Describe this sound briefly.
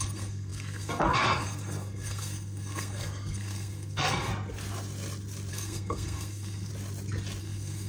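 Kitchen handling sounds of bowls and utensils.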